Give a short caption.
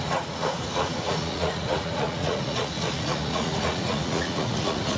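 GWR 57xx class pannier tank steam locomotive working a train at low speed, with a steady hiss of steam.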